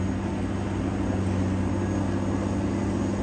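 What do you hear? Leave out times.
Caterpillar D9T bulldozer's C18 six-cylinder diesel engine running steadily.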